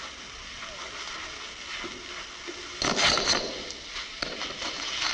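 Hiss and crackle of a covert body-wire transmitter recording, with loud bursts of rustling and handling noise against the hidden microphone about three seconds in and again near the end, as the wearer is patted down. A sharp click comes just before the second burst.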